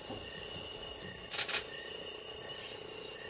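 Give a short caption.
Steady, high-pitched insect chorus droning without a break.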